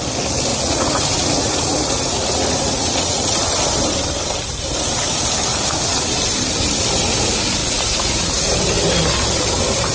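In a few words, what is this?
water spray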